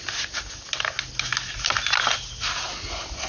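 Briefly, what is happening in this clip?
Mostly quiet.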